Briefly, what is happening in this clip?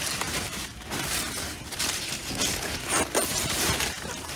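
Red radishes being pulled from the soil and their leafy bunches handled close by.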